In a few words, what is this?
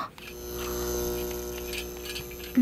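hum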